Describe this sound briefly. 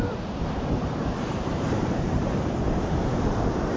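Surf breaking and washing up the shore, a steady wash of noise, with wind buffeting the microphone.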